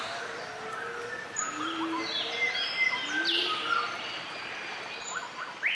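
Several rainforest birds calling over a steady hiss of background ambience: sharp rising whistled sweeps, short chirps and a few lower held notes.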